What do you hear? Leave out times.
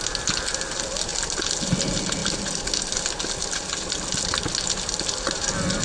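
Underwater ambience picked up by the camera: a steady hiss scattered with sharp clicks and crackles.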